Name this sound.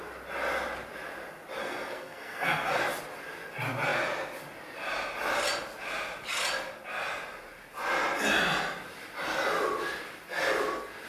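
breathing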